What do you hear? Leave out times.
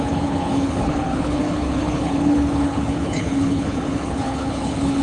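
Volvo crawler excavator's diesel engine and hydraulics running steadily while it digs, a low rumble with a steady hum held at one pitch.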